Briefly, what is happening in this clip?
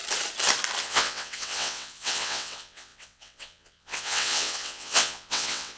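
Sealed plastic bags of LEGO bricks crinkling and rustling as they are handled and spread out on a table, with the loose bricks inside rattling and occasional bumps of the cardboard box. It comes in irregular spells with short pauses.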